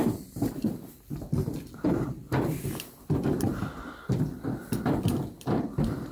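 Footsteps walking on a path, about two steps a second, each a short dull thud.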